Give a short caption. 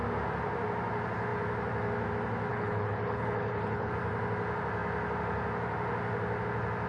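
Mack MRU front-end-loader garbage truck with a New Way Mammoth body, its diesel engine and hydraulics running steadily while the loader arms work a dumpster.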